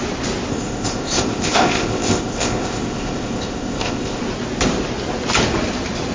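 A handful of faint, sharp clicks and taps, spaced irregularly, from the plastic shell and small wire connectors of a gaming mouse being handled as the connectors are pushed into its circuit board.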